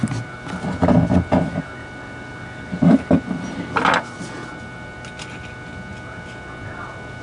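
Small clicks, knocks and scrapes in a few short clusters over the first half, as a gloved hand works the cover off a cordless screwdriver's metal planetary gearbox.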